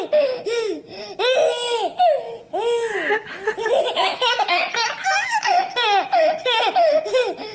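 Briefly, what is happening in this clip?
Two babies belly-laughing back and forth in many short bursts, each rising and falling in pitch.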